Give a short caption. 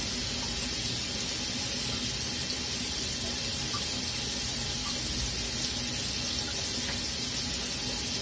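Kitchen mixer tap turned on and running into a stainless steel sink stacked with dishes, the stream splashing over a metal citrus juicer and plates as the sink fills with sudsy water.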